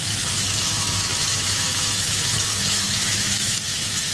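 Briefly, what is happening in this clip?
Minced meat and ginger-garlic paste sizzling steadily as they fry in oil in a wok, stirred with a spoon, over a steady low hum.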